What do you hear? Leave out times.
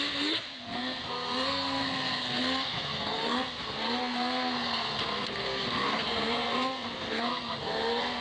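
Yamaha 700 triple two-stroke snowmobile engine under way, the throttle opened and closed over and over so its pitch rises and falls repeatedly.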